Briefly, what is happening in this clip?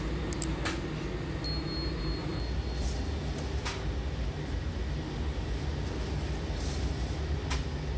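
Machinery of a machine-made taftoon bread line, a dough sheeter with its conveyor feeding a rotating oven, running with a steady low rumble.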